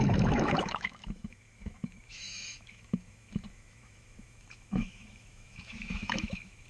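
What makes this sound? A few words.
scuba bubbles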